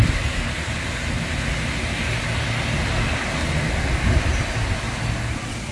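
Steady background rumble and hiss that swells gently and eases off near the end.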